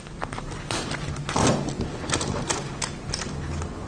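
A small fabric coin purse being folded and closed by hand: cloth rustling with a run of sharp clicks, the loudest about one and a half seconds in.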